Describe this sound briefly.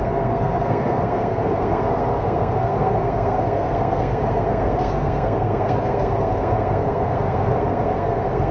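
Foshan Metro Line 3 B2-type metro train running between stations, heard inside the passenger car: a steady running rumble with a constant hum.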